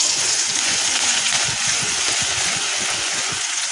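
Chopped leeks sizzling steadily in oil in a frying pan, with a couple of faint light clicks.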